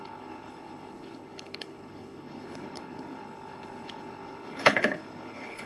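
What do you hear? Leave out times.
Small plastic building bricks handled and pressed together on a model vehicle.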